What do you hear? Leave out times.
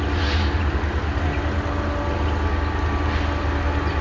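An empty freight train rolling past: the steady low rumble of its cars' wheels on the rails, with a few faint steady hum tones over it.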